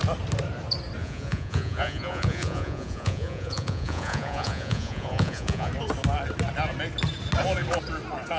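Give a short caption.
Basketballs bouncing on a hardwood court in an empty arena: irregular low thuds under indistinct men's talk.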